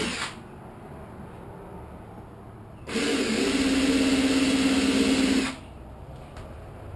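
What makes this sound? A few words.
drill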